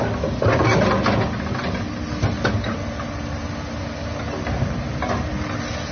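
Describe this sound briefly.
Tracked hydraulic excavator working: its diesel engine runs steadily while the bucket and linkage clank and scrape as the bucket goes into the soil.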